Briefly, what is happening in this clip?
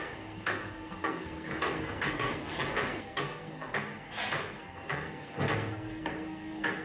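VMI MAT 150 bowl lift hoisting a stainless steel spiral-mixer bowl up its column and beginning to tip it.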